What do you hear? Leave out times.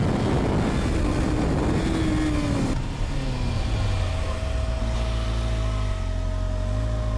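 Kawasaki Ninja ZX-6R sport bike engine accelerating hard from a standstill.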